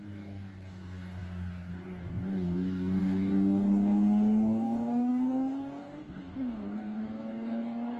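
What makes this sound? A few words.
car exhaust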